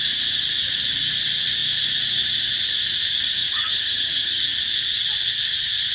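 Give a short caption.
Loud, steady insect chorus, a dense unbroken buzzing hiss of cicadas or crickets.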